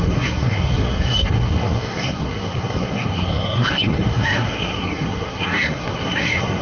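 Several short seabird calls, some bending up and down in pitch, over a steady low rumble of surf on a rocky shore.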